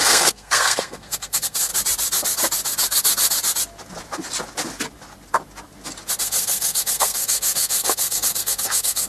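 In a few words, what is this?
spray paint can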